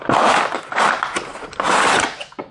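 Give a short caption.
Cardboard packaging being handled: irregular knocks, scrapes and crinkles as a boxed O-gauge passenger car is opened and slid out in its plastic sleeve.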